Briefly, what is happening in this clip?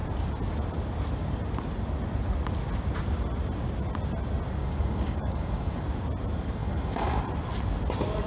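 Tennis ball being hit with rackets in a doubles rally on a hard court: sharp single pops.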